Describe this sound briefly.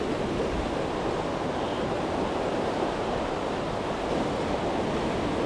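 Steady rushing of water, like waves washing in, with wind buffeting the microphone.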